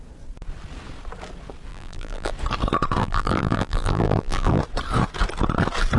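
Hard ice chunks being bitten and crunched between the teeth close to the microphone: rapid, loud crunching, several crunches a second, which builds up about a second in.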